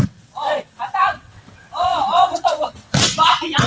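Volleyball struck by players' hands twice: a short sharp slap just after the start and a louder one about three seconds in.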